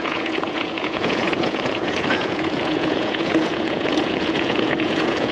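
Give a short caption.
Mountain bike tyres rolling fast over a loose gravel road: a continuous crunching, crackling rattle of stones, with a steady low hum running underneath.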